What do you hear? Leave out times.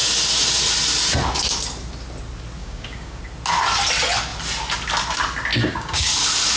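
Kitchen faucet running into a measuring cup, turned on and off.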